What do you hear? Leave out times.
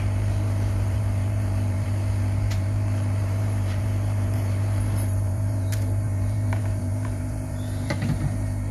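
Hot air rework gun blowing steadily on a phone charging-port board, heating the solder to lift the old connector off.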